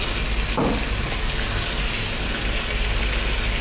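Chopped vegetables sizzling gently in olive oil in a large pot, a steady soft hiss.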